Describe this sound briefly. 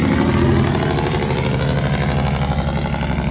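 Caterpillar C15 (6NZ) diesel in a heavy truck running loud under power as the truck drives past.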